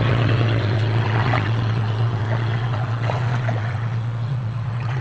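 A small engine running steadily with a low, unchanging hum, with a few faint bird chirps over it.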